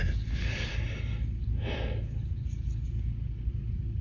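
A person sighing softly once, about halfway through, over faint low background noise.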